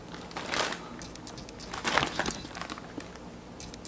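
Clear plastic packaging bag being handled, crinkling faintly in two short bouts.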